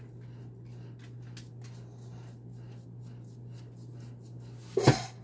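A paintbrush working paint onto a dino mask: many faint short scratchy strokes over a steady low hum. About four and a half seconds in there is one loud brief bump as the mask is handled.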